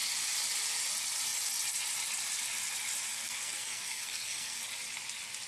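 Oxtails sizzling in a hot cast-iron skillet as sauce is poured over them: a steady sizzle that slowly gets quieter.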